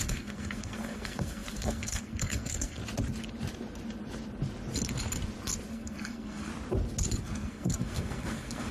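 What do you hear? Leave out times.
Poker chips clicking and clacking together in irregular little clusters as they are handled at the table, over a faint steady hum.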